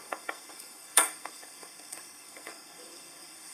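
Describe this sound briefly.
Metal spoon clinking and scraping against a bowl while tossing sliced tomatoes and onions: scattered light clicks.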